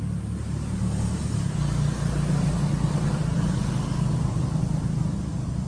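A steady low rumble like a motor vehicle's engine, swelling a little in the middle and easing off near the end.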